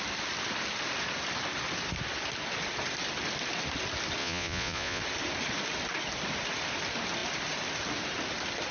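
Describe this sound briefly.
Hailstorm: hailstones and heavy rain pelting hard surfaces, a dense, loud hiss full of sharp ticks from the impacts.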